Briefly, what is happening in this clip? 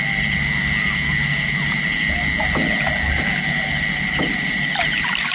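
Crickets trilling steadily in the night.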